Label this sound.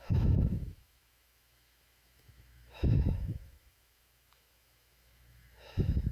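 sigh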